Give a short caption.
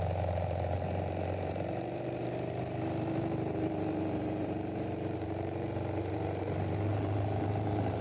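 Electric kitchen knife running steadily as its reciprocating blades saw through dense upholstery foam.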